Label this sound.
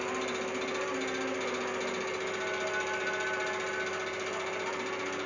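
fuel injector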